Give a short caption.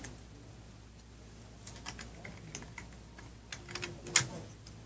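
Plastic Lego pieces clicking and clattering as they are handled and fitted together. Scattered sharp clicks.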